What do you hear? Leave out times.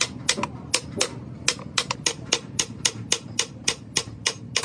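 Hammer tapping repeatedly on the steel pinion flange of a truck differential during pinion setting.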